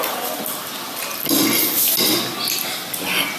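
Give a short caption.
Metal fork clinking and scraping on a plate of noodles, about five separate strikes.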